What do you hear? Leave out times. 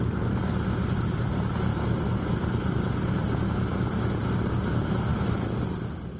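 Radial engine of a propeller warbird running steadily on the ground, its propeller turning.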